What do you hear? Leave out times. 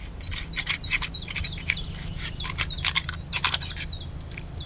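Small birds chirping in quick, short, falling notes, mixed with sharp clicks and scrapes of scallop shells being prised open with a knife. A steady low rumble sits underneath.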